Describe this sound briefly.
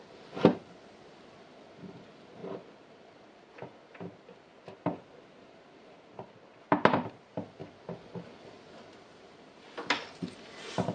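Scattered small clicks and taps of needle-nose pliers and a soldering iron against a battery pack's circuit board and a wooden bench while the board is desoldered.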